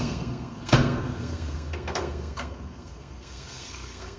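Doors of an old 1960s ZUD counterweight passenger lift clunking: two heavy metallic knocks about a second apart, then a couple of lighter clicks.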